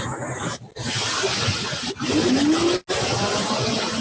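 Steady hiss of background noise from an open microphone on a video call, cutting out abruptly twice. A faint rising tone sounds in the second half.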